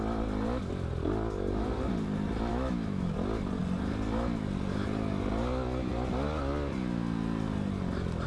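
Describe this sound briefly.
Honda CRF250RX's single-cylinder four-stroke engine under hard off-road riding, its revs rising and falling over and over with throttle and gear changes.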